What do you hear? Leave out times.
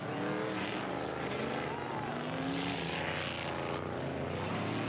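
Off-road race car engines revving hard on a dirt course, their pitch rising and falling with the throttle.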